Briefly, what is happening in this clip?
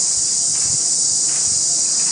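Steady, high-pitched insect chorus that runs on without a break, with a few faint low thumps now and then.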